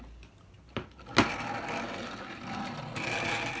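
Plastic toy tractor rolled across a tabletop, its wheels and gears rattling with a steady mechanical whirr after a couple of sharp clicks.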